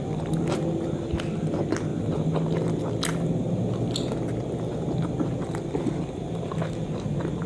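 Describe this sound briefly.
Close-miked eating of a burger: bites and steady chewing with many small wet mouth clicks.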